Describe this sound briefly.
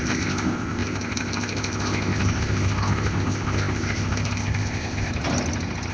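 Heavy diesel engines running steadily at idle, a backhoe loader and a farm tractor, with a few short clunks.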